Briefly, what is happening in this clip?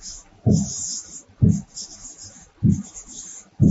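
Marker pen writing on a whiteboard.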